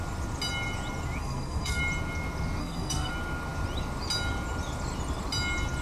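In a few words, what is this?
crossing bell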